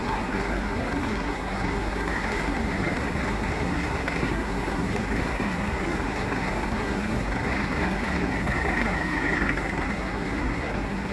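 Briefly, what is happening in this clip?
Scania R420 truck's diesel engine idling steadily.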